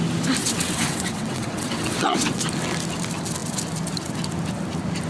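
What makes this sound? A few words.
puppy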